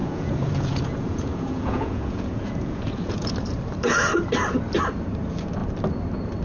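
Interior running sound of a chopper-controlled Nagoya Municipal Subway 3000 series train: a steady low rumble from wheels and rails. About three and a half seconds in comes a short burst of sharp clanks and rattles.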